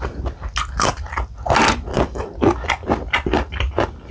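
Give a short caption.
Close-miked crunchy chewing and biting, a raw green chili pepper among what is being chewed, in quick irregular crunches.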